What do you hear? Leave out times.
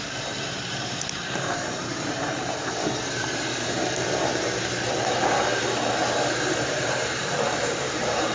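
Samhongsa HO-scale brass model of a Canadian Pacific 4-4-4 Jubilee steam locomotive running on track: a steady hum of its motor and gearing with the wheels rolling on the rails, running smoothly.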